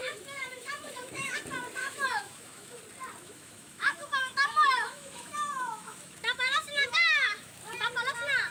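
Children's high-pitched voices calling and shouting in short bursts while playing, loudest about six and a half seconds in.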